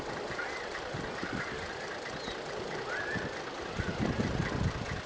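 Diesel engine of a Nambu Jūkan Railway KiHa 10 railbus idling with an uneven low rumble, a little louder for a moment just past the middle.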